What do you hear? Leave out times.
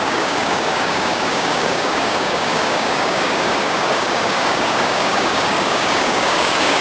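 River rapids: white water rushing and splashing over rocks in a dense, steady noise.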